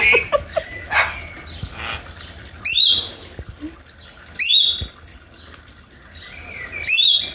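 Lorikeet screeching in a tantrum: three loud, harsh screeches, each under half a second and about two seconds apart.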